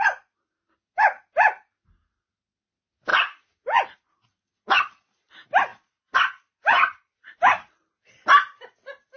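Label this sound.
dog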